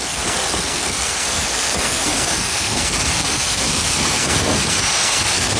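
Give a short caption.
Waterfall rushing: a steady roar of falling water that grows steadily louder.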